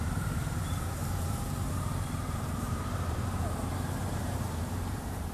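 Steady low rumble of background noise with faint voices, cutting off abruptly about five and a half seconds in.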